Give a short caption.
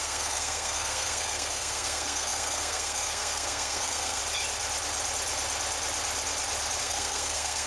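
Air-cooled 2110cc VW flat-four running steadily at idle on an engine stand, fed by twin carburettors that are being adjusted during its first start-up. The engine speed holds even throughout, with no revving.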